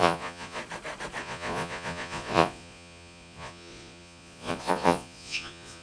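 Rubber stamp being scrubbed clean on a stamp-cleaning pad: quick back-and-forth rubbing strokes, about eight a second for some two and a half seconds, ending in a sharper knock. A few light clicks and taps follow near the end.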